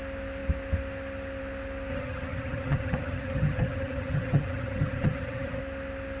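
Steady electrical hum on the recording, with about ten soft, low thumps between roughly half a second and five seconds in: a computer keyboard's keys and a mouse being pressed while values are entered.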